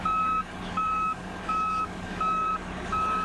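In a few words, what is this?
road roller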